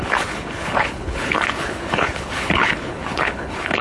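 Footsteps in fresh snow at a steady walking pace, about one step every half second.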